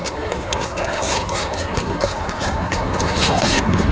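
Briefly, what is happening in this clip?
Close-miked wet chewing and lip smacks, with fingers squishing and mixing rice and curry on a plate: many short, irregular clicks and smacks over a low steady hum.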